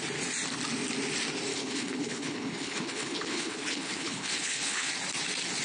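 Footsteps and rustling through grass and forest litter while walking, with scattered small clicks and crackles.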